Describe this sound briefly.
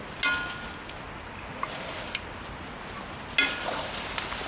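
Metal cooking gear clinking against a cast-iron skillet and mesh grill rack: about five sharp clinks spread out, each ringing briefly.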